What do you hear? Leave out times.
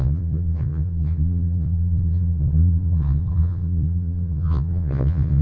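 Passing freight train heard through a closed window: a steady low rumble with a constant hum, and a few faint clicks over it.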